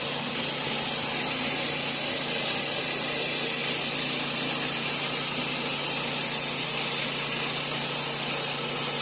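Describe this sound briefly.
Woodland Mills HM122 portable bandsaw mill with its 7 hp engine running steadily under load as the band blade cuts through a sycamore log.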